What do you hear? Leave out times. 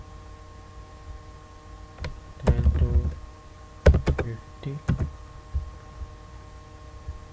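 Computer keyboard and mouse clicks.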